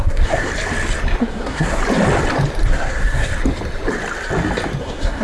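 Water sloshing against the hull of a small anchored boat, with wind buffeting the microphone and irregular low bumps.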